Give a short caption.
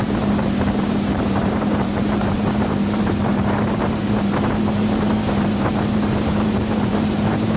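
Motorboat engine running steadily at speed, a constant unchanging drone, with wind noise on the microphone.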